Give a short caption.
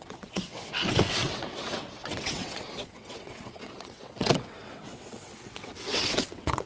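Cardboard shipping-box panels being pulled off a metal crate and dropped aside: irregular scraping, rustling and thumps of the cardboard, with footsteps on gravel.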